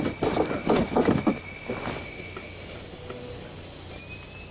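Gear being unloaded from a canoe: a few short knocks and rustles as dry bags are handled against the hull and wooden dock, bunched in the first second and a half, then only faint background.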